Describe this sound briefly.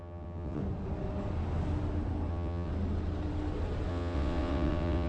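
Road traffic: a motor vehicle's engine hum grows steadily louder over a constant low rumble.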